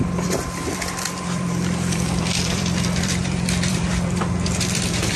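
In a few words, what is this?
vehicle engine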